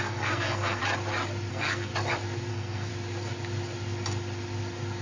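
Metal spoon stirring and scraping a steel pan of simmering milk and milk powder as it cooks down into khoya: repeated soft scrapes, busiest in the first half and fainter later, over a steady low hum.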